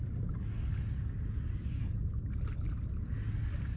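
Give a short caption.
Steady low rumble of wind buffeting the microphone, with water washing around a kayak underneath.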